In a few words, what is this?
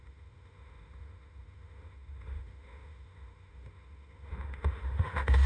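water splashing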